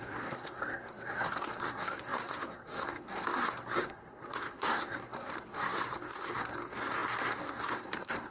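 Thin clear plastic bag crinkling and rustling in irregular bursts as it is cut open with scissors and handled.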